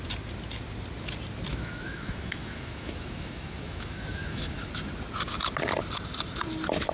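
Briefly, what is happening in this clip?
Kitchen knife cutting a raw green mango into chunks: faint, scattered crisp cuts and clicks as the blade goes through the firm flesh and pieces fall into a plastic bowl.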